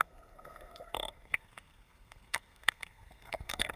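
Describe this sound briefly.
Water sloshing and gurgling around a camera held underwater while snorkeling, with irregular sharp clicks and pops and short bubbly bursts over a low hiss.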